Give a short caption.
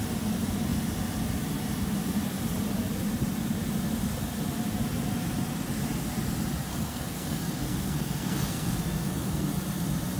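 LMS Black Five steam locomotive 44871 standing, with steam escaping from around the cylinders in a loud, steady hiss.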